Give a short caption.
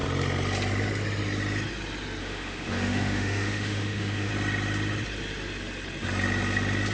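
Tractor engine running under load as it drags a bamboo clump out by a rope.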